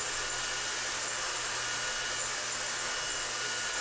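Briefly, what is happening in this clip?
Jabro High Feed JHF980 five-flute end mill cutting steel in a CNC machining centre at 7160 rpm.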